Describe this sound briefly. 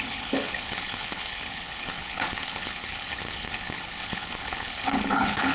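Spatula stirring and scraping chopped onions and garlic frying in desi ghee in a pan, over a steady sizzle.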